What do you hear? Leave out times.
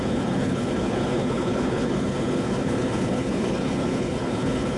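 McDonnell Douglas DC-9-51's rear-mounted Pratt & Whitney JT8D turbofans at takeoff thrust during the takeoff roll, heard from inside the cabin.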